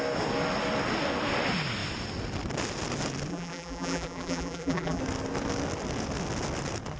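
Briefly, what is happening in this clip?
Racing jet ski engine at high revs.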